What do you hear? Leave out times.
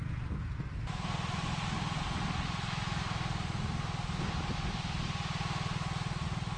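Small scooter engine running while being ridden, a rapid low pulsing, with wind hiss on the microphone.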